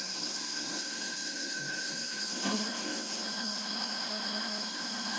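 Xiaomi three-head rotary electric shaver with a Mabuchi 260 motor, running steadily: a high whine over a buzzing hum. There is a brief thump about two and a half seconds in.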